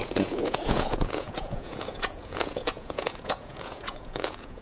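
Close-miked crunching of a frozen fruit ice cream bar being bitten and chewed: a run of irregular, crisp cracks and crackles as the hard frozen bar breaks up.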